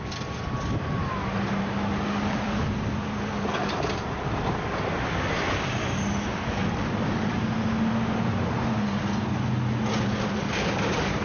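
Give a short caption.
Cars and pickup trucks driving over a railroad level crossing.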